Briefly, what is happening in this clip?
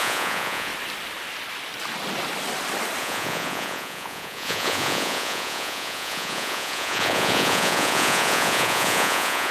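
Ocean waves washing on a shore.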